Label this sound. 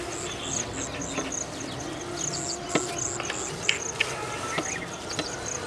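insects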